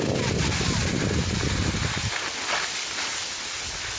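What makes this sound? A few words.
wind noise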